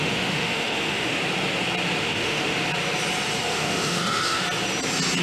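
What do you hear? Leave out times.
Table-mounted circular saw running steadily, cutting the cheeks of a tenon in a small upright board in light passes.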